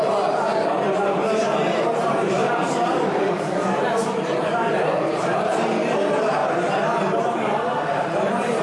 Český Krumlov, Tschechische Republik - Restaurace U Zelené Ratolesti
Český Krumlov, Tschechische Republik, Restaurace U Zelené Ratolesti, Plešivec 245, 38101 Český Krumlov
Český Krumlov, Czech Republic